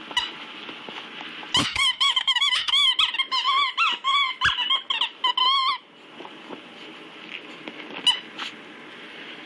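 A Yorkshire terrier chomping a squeaky toy ball, setting off a rapid run of short, wavering squeaks for about four seconds, then one more squeak near the end.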